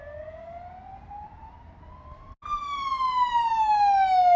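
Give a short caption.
Budapest police car siren wailing in slow sweeps.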